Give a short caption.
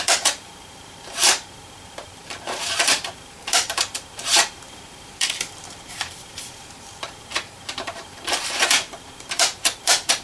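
Irregular sharp plastic clicks and clacks from handling a USB 3.5-inch floppy drive and a floppy disk, the disk being fitted to the drive and the drive's casing turned in the hands.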